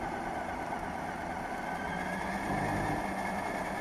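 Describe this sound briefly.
Radio-controlled car running along an asphalt path, heard from on board: a steady motor and drivetrain whine with tyre rumble, its pitch wavering slightly as the car changes speed.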